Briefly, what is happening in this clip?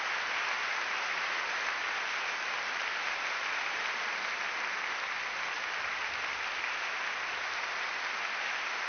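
Concert hall audience applauding steadily.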